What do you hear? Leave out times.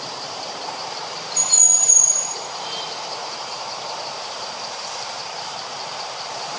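Forest ambience.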